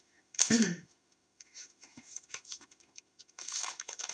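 Plastic packaging crinkling and rustling in short, scattered crackles as bagged diamond-painting tools are handled, busier near the end.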